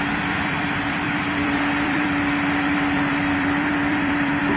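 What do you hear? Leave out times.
Crawler crane's diesel engine running steadily under load with a constant hum, over the general noise of the site.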